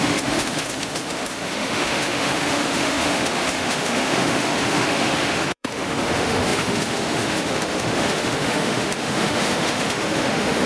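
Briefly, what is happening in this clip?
Potato slice washing and processing line running: steady machine noise mixed with rushing, splashing water.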